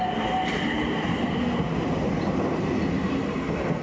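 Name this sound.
train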